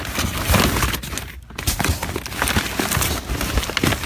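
Cardboard firework boxes being shifted and rummaged through by hand: rustling and scraping of cardboard with scattered knocks, the sharpest knock right at the end.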